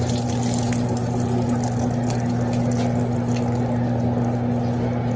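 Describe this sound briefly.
Consul Super Cargo CWL10A top-loading washing machine running a spin-and-drain stage between wash and rinse: a steady motor and pump hum with water running as the basket turns the load.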